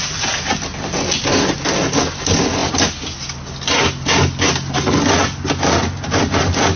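Sandpaper rubbed back and forth by hand around the edge of a freshly cut hole in a plastic stock tank wall, enlarging the hole for a bulkhead fitting. It is a run of quick, uneven scratchy strokes.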